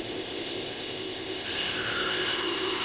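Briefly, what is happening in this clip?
Table saw with its blade tilted to about 60 degrees, cutting a long chamfer along the edge of a maple board.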